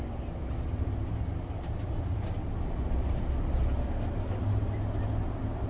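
Cabin noise of a MAN Lion's City articulated city bus with a biogas engine, driving at speed: a steady low rumble of engine and road, with a couple of faint clicks.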